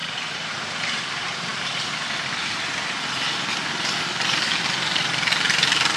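An engine running with a steady drone over outdoor background noise, growing slightly louder near the end.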